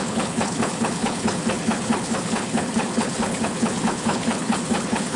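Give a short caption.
Mineral shaking table running.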